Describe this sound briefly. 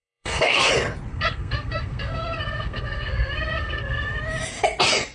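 Domestic cat vocalizing: a loud harsh burst.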